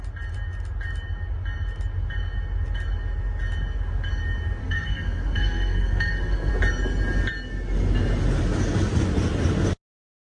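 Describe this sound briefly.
A commuter train running on the rails at a station platform, with a low rumble.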